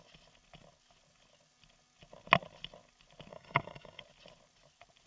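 A bicycle rattling as it rolls over a rutted dirt road, with scattered small clicks and two sharp knocks a little over a second apart, the first about two and a half seconds in, as the bike jolts over bumps.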